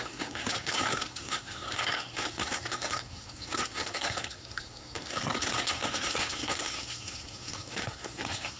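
Caged bulbuls fluttering and hopping in a hanging wire cage: bursts of wing flaps and rattling against the bars, with the loudest cluster a little past halfway.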